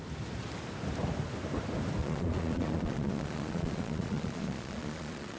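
Recorded rain with low rolling thunder, rising out of silence at the start and swelling to its loudest in the middle.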